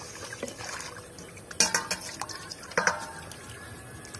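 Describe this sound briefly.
Hands swishing and rubbing cut magur catfish pieces in water in a stainless-steel bowl, the water sloshing and trickling.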